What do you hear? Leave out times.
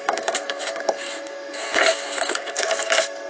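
Kitchen handling sounds: a spatula and frying pan clinking and scraping against ceramic bowls as food is served.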